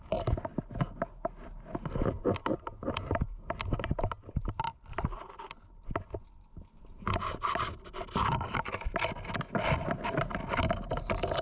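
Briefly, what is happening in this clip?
Close-up scraping, rubbing and clinking of a rock climber's hands, clothing and gear against the rock while placing and clipping quickdraws under a roof. The sound comes as a dense, irregular run of scrapes and clicks with longer noisy stretches.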